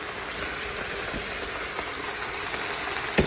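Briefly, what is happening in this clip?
Chopped romaine lettuce sizzling steadily as it sautés in a pan.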